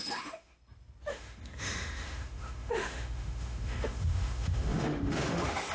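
Scuffling and thumps of a play fight on the floor: a child wrestling a large stuffed sock monkey, with a few short vocal sounds.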